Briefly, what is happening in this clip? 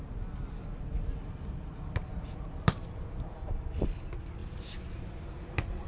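Volleyball rally on grass: a series of sharp, irregularly spaced slaps of hands and arms striking the ball. Players' voices call out now and then over a steady low rumble.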